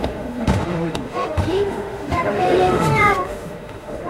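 Young voices calling and shouting in a gymnasium, with a few sharp thuds of a basketball bouncing on the hall floor in the first second or so.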